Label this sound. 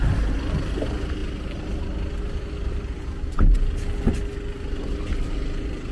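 car door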